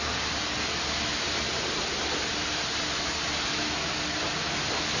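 High-pressure wand spraying water onto a car in a self-serve car wash bay: a loud, steady hiss of spray, with a faint steady hum from the wash equipment underneath.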